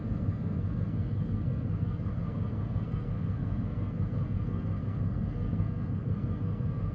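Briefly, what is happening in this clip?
Diesel locomotive engine idling: a steady low rumble that holds an even pitch, with no revving or change.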